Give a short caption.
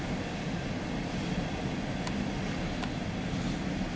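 Empty CSX coal hopper cars rolling past: a steady rumble of freight car wheels on rail, heard from inside a car.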